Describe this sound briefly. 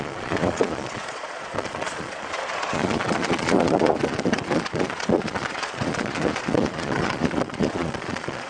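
Gusty wind buffeting the microphone: an irregular rushing noise that swells and eases over open water.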